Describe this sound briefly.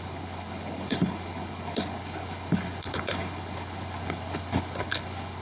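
Computer mouse and keyboard clicks: about a dozen short, sharp clicks in small groups of one to three, over a faint steady low hum.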